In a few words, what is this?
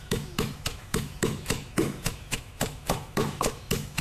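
mortar and pestle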